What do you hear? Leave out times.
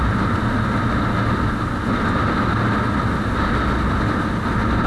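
Suzuki DR650's single-cylinder engine running steadily as the motorcycle rides a gravel track, heard from a camera mounted on the bike, with wind and road noise.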